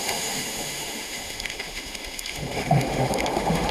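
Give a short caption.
Scuba diver breathing through a regulator underwater: a hissing inhale alternating with a longer gush of rumbling exhaled bubbles, several slow breaths in a row.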